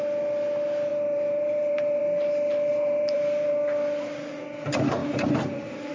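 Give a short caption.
Swing-arm clicker press cutting leather with a steel die.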